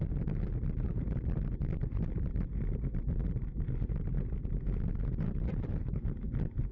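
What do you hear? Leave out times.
Road traffic: cars driving past on a busy street, a steady wash of engine and tyre noise with engine notes rising and falling as vehicles pass.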